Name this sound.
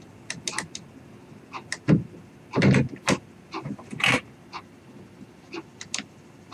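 computer mouse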